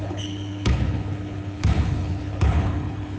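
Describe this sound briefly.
Volleyball bouncing and thudding on a wooden gymnasium floor.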